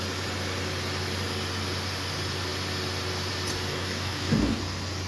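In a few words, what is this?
edgebander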